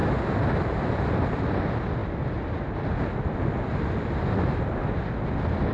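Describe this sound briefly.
Rushing air roaring over the microphone of a camera mounted on a Habu 50 mm ducted-fan RC jet on its landing approach.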